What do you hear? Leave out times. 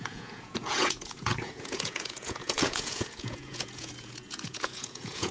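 Clear plastic shrink-wrap being torn off a trading card box and crinkled in the hands: crackling and tearing with sharp snaps.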